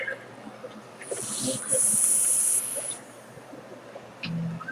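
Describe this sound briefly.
A long drag on an SMY box-mod vape firing at 130 watts on a 0.54-ohm coil.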